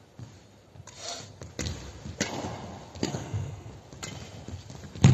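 Badminton rackets striking a shuttlecock during a doubles rally: a string of sharp hits roughly a second apart, the loudest near the end.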